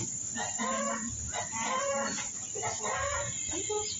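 Chickens clucking: a faint string of short calls, several a second.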